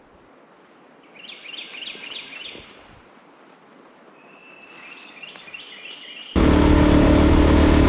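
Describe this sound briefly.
Birds calling in quick series of high notes over quiet outdoor surroundings.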